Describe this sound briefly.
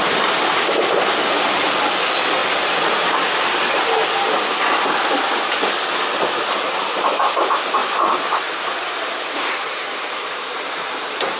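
Steam tank locomotive arriving at a platform.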